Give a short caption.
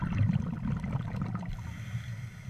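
Scuba diver breathing through a regulator underwater.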